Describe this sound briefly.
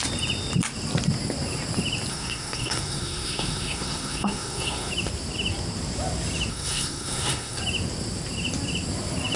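Insects chirping steadily in an even pulse, with scattered small clicks and taps of knife work.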